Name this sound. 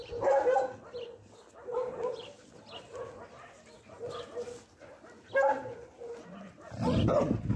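dog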